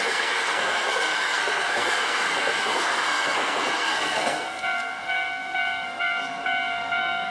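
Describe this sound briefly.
Level-crossing warning bell ringing in a steady pulsing rhythm while Hankyu 9300-series electric trains pass, wheels clacking over the rail joints.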